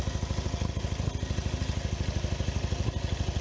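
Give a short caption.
1920 Douglas W20 flat-tank motorcycle's flat-twin engine running steadily with a rapid, even firing beat.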